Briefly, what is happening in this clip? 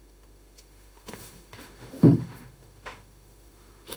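Scattered small clicks and knocks from handling an opened metal-cased power supply and a small screwdriver on a table.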